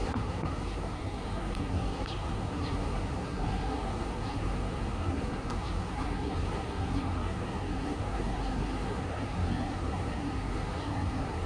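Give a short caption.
Steady low outdoor rumble, like distant traffic, with a faint constant hum.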